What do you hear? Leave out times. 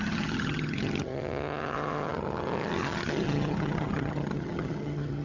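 BMW cafe racer motorcycle engine revving as it accelerates, its pitch climbing in steps.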